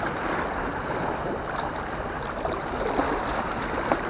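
Sea water lapping and sloshing at the water's edge, with one sharp knock near the start.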